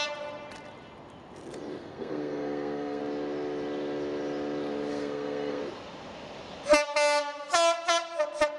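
Class 66 diesel locomotive's two-tone horn: a quick run of short blasts, a lower steady note held for about four seconds, then another burst of about five short blasts. Near the end, the rumble of the approaching train builds.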